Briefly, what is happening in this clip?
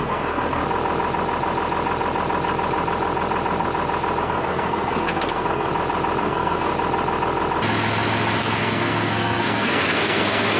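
John Deere 6510 tractor's diesel engine idling steadily, heard close up from its front-end loader, its note shifting slightly a few times.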